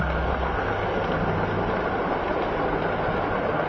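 O gauge model train running on garden-railway track: a steady hum of its electric motor with the rolling of wheels on the rails.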